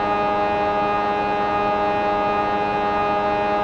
Sound effects > Other mechanisms, engines, machines
BPSN-5U2 head end power unit sound (+cabin vent low)
The distinctive hum heard from stopped 81-717 subway trains on the Moscow Metro (and other Soviet subway systems). It is produced from the BPSN-5U2 "auxilliary power supply unit", which is a static inverter that converts 750V DC from the third rail into 80V DC for the control systems and 230 V AC 50Hz for the interior lights. The hum is produced by the secondary converter inside the BPSN block, which produces alternating current (the primary converter is just a DC transformer and doesn't produce much noise). The sound of the cabin ventilator on low power can be heard. Not a recording.